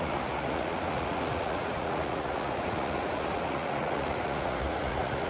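Steady rushing of a mountain river's current.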